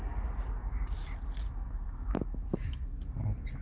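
Low, steady rumble of a car cabin on the move, with a couple of sharp clicks a little past the middle.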